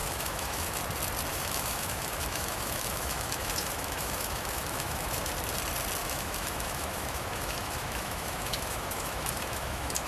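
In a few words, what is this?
rain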